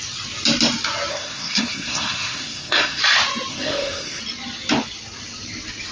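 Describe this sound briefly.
Hot oil sizzling steadily in a frying pan, broken by about a dozen sharp clinks and taps as a wire mesh skimmer lifts out fried doughnuts and knocks against the pan and plate.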